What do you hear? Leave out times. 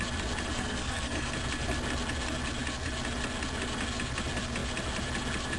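Logan metal lathe running with a fly cutter in its chuck, milling a workpiece clamped in a vise on the cross-slide: a steady machine drone with a fast, even ticking through it.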